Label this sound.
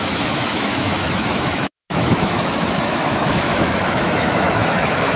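waterfall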